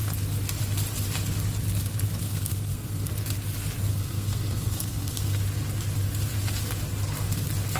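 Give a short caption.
Fried rice with ham and mixed vegetables sizzling in a nonstick pan as it is stirred and turned with a plastic spatula, a steady hiss with fine crackle over a low hum.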